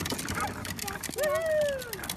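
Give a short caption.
Hard plastic wheels of a Little Tikes Cozy Coupe ride-on car rolling over a concrete driveway, giving a dense, irregular clicking rattle.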